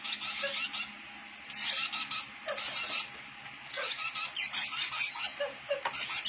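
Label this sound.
lovebird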